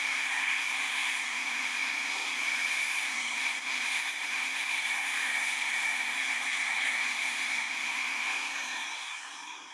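Motor-driven wire brush wheel running steadily against the teeth of a clock's governor wheel, a high whine over scraping, scrubbing off green gunk. The motor slows and dies away near the end.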